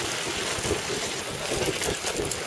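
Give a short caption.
Wind buffeting the camera microphone over the rattle and tyre noise of mountain bikes riding a dirt track.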